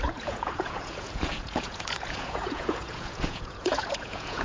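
Water splashing and dripping around a stand-up paddleboard: a scatter of small irregular drips and plinks, with a slightly louder splash just before four seconds in.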